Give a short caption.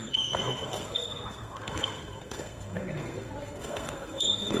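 Badminton rally on a wooden sports-hall court.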